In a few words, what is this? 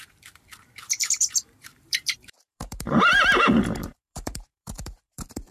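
horse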